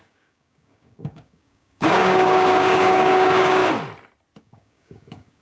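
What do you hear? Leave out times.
Stick blender run in short bursts in a plastic jug of cold-process soap batter, mixing in lemongrass essential oil: a steady motor hum with a fixed whine.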